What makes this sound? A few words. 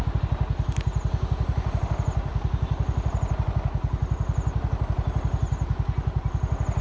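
engine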